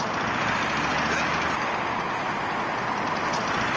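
Steady outdoor ambience of an open park: an even wash of distant traffic noise with a few faint, brief sounds over it.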